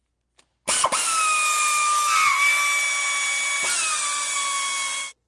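Handheld air tool whining steadily at high pitch as it spins the 10 mm exhaust manifold nuts off, starting about a second in. The pitch falls slightly after each start; it stops briefly near the end and starts again.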